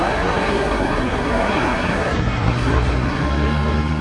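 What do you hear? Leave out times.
Road traffic and car noise in slow, dense city traffic, with voices mixed in.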